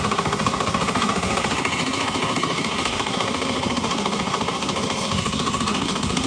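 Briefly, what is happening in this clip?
Small engine of a turtle tiller (floating hand tractor) running steadily under load as it churns through flooded paddy mud.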